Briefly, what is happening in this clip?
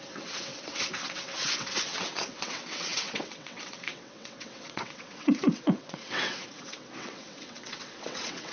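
A puppy tussling with a stuffed plush zebra toy.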